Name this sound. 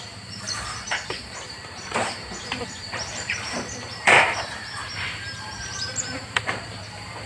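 power tool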